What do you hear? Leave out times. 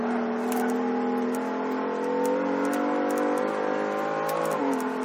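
2015 BMW M3's twin-turbo inline-six engine pulling under acceleration.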